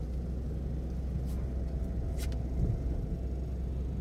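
Steady low rumble of a car driving, heard from inside the cabin, with a brief click a little past halfway.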